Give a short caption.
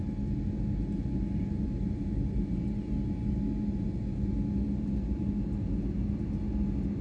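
Airbus A320's jet engines at climb thrust just after takeoff, heard inside the cabin: a steady rumble with a constant low hum.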